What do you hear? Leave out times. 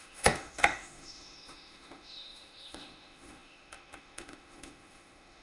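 Savoiardi (ladyfinger) biscuits being snapped into pieces on a wooden board.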